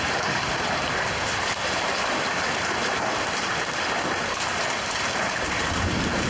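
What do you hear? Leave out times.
Hailstorm: hail and heavy rain beating down in a dense, steady clatter.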